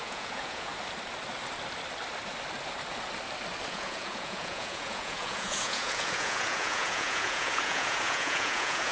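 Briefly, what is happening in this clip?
A small rocky brook rushing and splashing over stones.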